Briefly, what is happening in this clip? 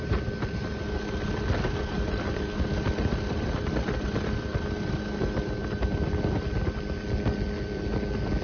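Steady engine drone over a low rumble.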